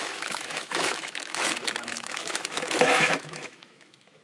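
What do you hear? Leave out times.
Rustling and crinkling of things being handled and shifted while someone searches through a cabinet, broken by small knocks and clicks.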